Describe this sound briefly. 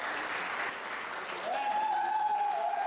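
Audience applauding steadily for the performers' bow.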